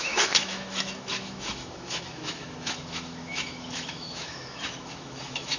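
Soil being worked over with a long-handled garden tool: irregular scrapes and crunches of metal through crumbly, stony soil, the loudest about half a second in. Birds chirp faintly in the background.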